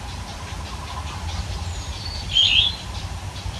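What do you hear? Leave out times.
A small bird chirping in quick, high, downward-sweeping notes, in two short bouts, over a faint low rumble.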